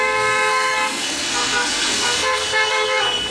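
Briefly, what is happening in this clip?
Several car horns honking together in long, overlapping blasts with brief breaks.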